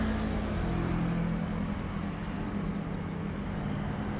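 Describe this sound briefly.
Cars passing on a two-lane road, heard from a bicycle's handlebar camera: engine hum builds and fades several times over a steady low rumble.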